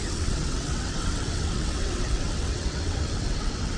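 Steady city street noise: a low rumble with an even hiss above it.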